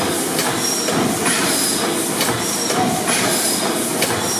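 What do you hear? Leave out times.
600 HP Snow pipeline compressor gas engine running, its valve gear clicking and clanking in a steady repeating rhythm over a deep mechanical rumble.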